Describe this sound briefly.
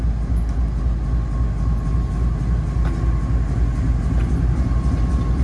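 Freight cars rolling past on the rails.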